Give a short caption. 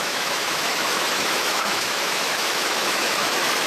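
Shallow stream running over river stones: a steady rush of water.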